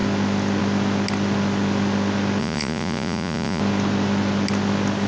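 Four single computer mouse clicks, a second or two apart, over a steady low hum.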